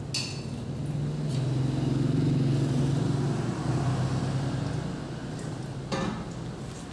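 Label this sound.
metal tools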